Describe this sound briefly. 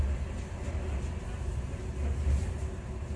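Inside a running tram.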